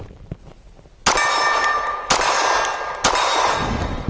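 HK P30SK 9mm pistol firing three 147-grain subsonic hollow-point rounds about a second apart. Each shot is followed by the ringing clang of a steel target being hit.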